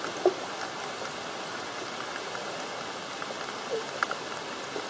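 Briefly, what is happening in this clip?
Underwater sound picked up by the camera: scattered faint clicks and a few short low knocks.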